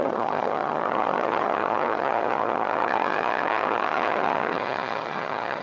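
Steady roar of a Boeing 727's three rear-mounted jet engines as the jetliner rolls out on the runway after landing. About four and a half seconds in it drops to a quieter, steadier hum.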